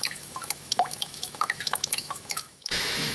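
A scatter of faint, irregular small clicks and ticks, followed from about two and a half seconds in by a low steady hiss.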